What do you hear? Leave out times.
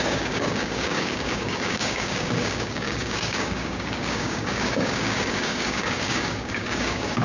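Plastic parts bags crinkling and rustling as they are handled in a cardboard kit box, with small clicks and taps among them.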